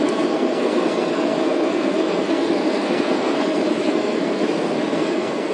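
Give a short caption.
Boeing 737 jet engines at takeoff thrust, heard from inside the cabin, with the rumble of the wheels rolling fast down the runway.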